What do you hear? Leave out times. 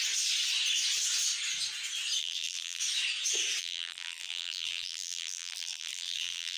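Budgerigars chattering without pause, a dense high-pitched twittering, with scattered soft knocks and rustles from a hand working in the wooden nest box.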